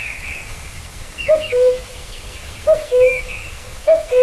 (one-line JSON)
{"title": "Teteven, Bulgaria - Cuckoo bird singing", "date": "2021-05-23 12:16:00", "description": "A cuckoo bird cuckooing in the Balkan mountain. Recorded with a Zoom H6 with the X/Z microphone.", "latitude": "42.94", "longitude": "24.27", "altitude": "844", "timezone": "Europe/Sofia"}